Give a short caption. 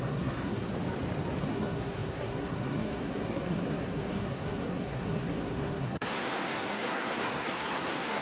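Tiered waterfall cascading over stepped rock ledges, a steady rush of falling water.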